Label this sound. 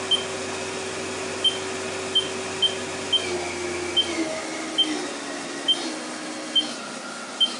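lathe spindle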